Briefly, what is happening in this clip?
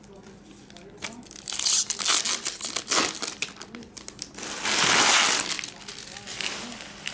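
Foil wrappers of Topps Chrome Platinum baseball card packs being torn open and crinkled by hand, in repeated bursts of crackling.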